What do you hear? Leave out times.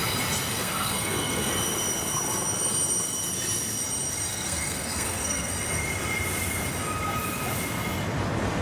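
Double-stack container train's well cars rolling past with a steady rumble of steel wheels on rail.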